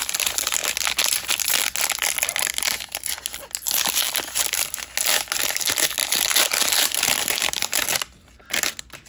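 Plastic wrapper of a Mosaic football card cello pack being torn and pulled open by hand: dense crinkling and tearing that stops about eight seconds in, with one last brief rustle.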